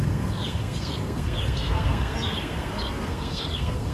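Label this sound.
bird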